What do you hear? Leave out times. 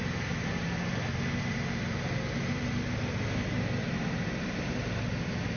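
Valtra farm tractor's diesel engine running hard under heavy load as it drags a tractor-pull weight-transfer sled down the track.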